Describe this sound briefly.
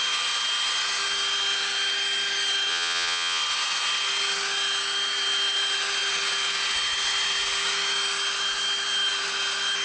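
Ryobi 18V brushless cordless drill spinning a foam polishing pad against a boat's gelcoat hull, buffing in rubbing compound.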